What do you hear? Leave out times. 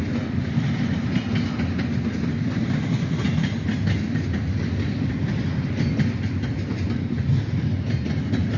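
Freight train of double-stack intermodal well cars rolling past at steady speed: a continuous low rumble of steel wheels on rail with clickety-clack over the rail joints.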